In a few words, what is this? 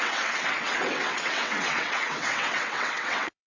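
audience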